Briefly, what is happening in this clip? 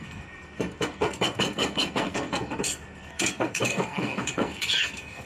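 Eating rice with a metal spoon from a ceramic plate: quick runs of clicks and scrapes from spoon and mouth.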